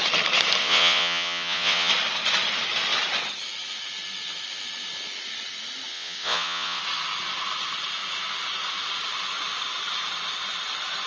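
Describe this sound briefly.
Battery-powered toy trains running on plastic track: a steady whir of small motors and rattle of wheels over the track.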